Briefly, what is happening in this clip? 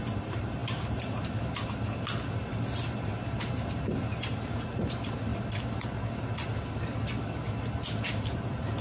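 Close-miked mouth sounds of a person eating smoked sausage: chewing with irregular sharp clicks and wet lip smacks, over a faint steady low hum.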